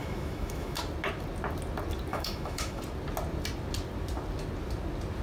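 Metal spoon scraping and tapping against a glass mixing bowl as a thick melted-cheese sauce is spooned out onto chicken in a baking dish: a scatter of light, irregular clicks that thin out after about four seconds.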